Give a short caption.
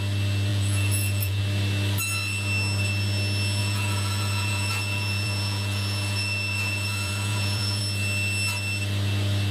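Table saw running with a steady motor hum while a wood board is fed along the fence to crosscut small blocks, with a few short knocks of wood against the table.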